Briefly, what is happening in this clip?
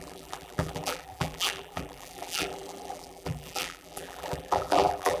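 Steel drywall taping knife scraping setting-type joint compound from a mud pan and spreading it onto drywall in short strokes.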